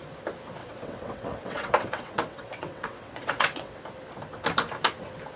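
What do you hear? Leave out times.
Irregular clicks, taps and knocks of hands handling the body and base trim of a Hoover Junior 1346A vacuum cleaner while the trim is fitted.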